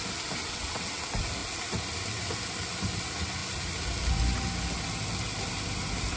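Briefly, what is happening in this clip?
Ground beef sizzling in a pot on an induction cooktop, a steady hiss.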